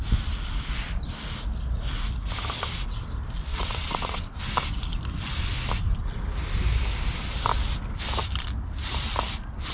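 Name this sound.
spray can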